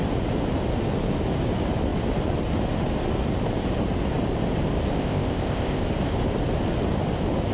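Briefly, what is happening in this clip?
Loud, steady wind noise from the airflow over a wing-mounted action camera on a Schweizer 2-33 glider in flight, with no engine or other sound.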